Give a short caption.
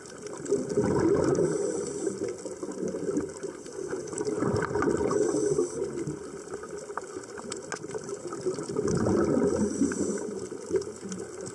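Scuba regulator breathing underwater.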